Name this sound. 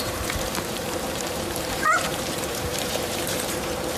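dog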